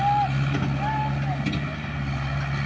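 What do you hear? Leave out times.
Mahindra tractor's diesel engine under load.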